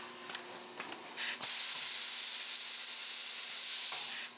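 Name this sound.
riveting machine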